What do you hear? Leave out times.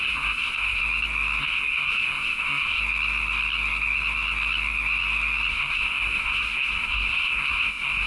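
Steady, unbroken night chorus of croaking frogs.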